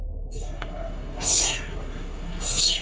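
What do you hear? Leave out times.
A newborn tabby kitten mewing.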